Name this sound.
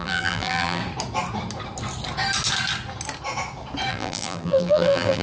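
crab shell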